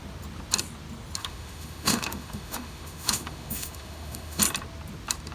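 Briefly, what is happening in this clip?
Scattered light clicks and taps, irregularly spaced, from hands working a Saito FA-62 four-stroke glow engine as it is primed for starting: the propeller is turned over by hand while a finger covers the carburettor intake.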